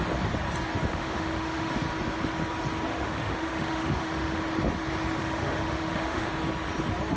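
Dust-storm wind blowing hard across the phone's microphone, a gusty, rumbling rush of noise. Under it runs a steady, even machine hum from the drilling rig's equipment.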